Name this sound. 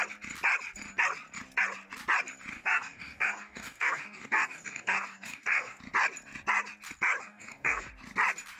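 dog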